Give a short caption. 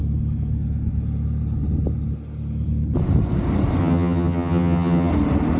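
Volkswagen Passat's engine running as the car drives along a street, picked up by a camera mounted low on the outside of the car, with road and wind noise.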